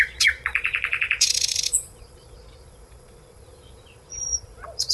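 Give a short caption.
Nightingale singing.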